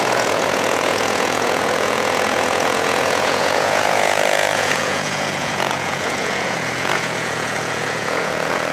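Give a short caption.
Small motorcycle engine running on the move over a dirt trail, its pitch climbing as it accelerates and dropping back several times as the rider shifts or eases off the throttle.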